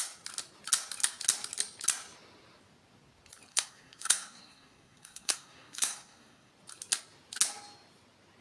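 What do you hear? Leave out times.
Hard plastic clicks from a small toy figure's push-button mechanism as it is pressed and worked by hand.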